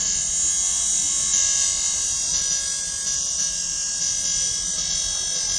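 Small brushed DC motor running steadily, a continuous high-pitched whir with a low rumble beneath.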